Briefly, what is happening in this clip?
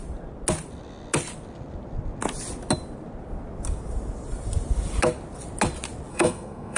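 An axe chopping wood, hewing points on the ends of wooden stakes: about fifteen sharp, irregularly spaced strikes. Dry leaves rustle between the blows.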